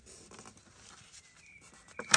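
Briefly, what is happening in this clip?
A rag wiping and rubbing around the oily threaded sphere seat on a Citroën DS rear suspension arm.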